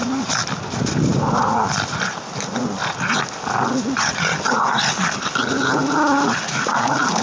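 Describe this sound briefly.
Two Cavalier King Charles spaniels play-growling at each other as they wrestle, in short repeated growls that rise and fall, over scuffling in snow.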